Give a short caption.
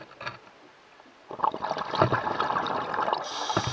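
Scuba diver breathing through a regulator underwater.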